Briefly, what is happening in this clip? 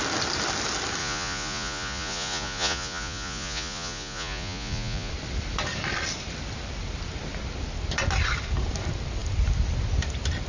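Sliced onions sizzling in sauce in a frying pan on a charcoal grill.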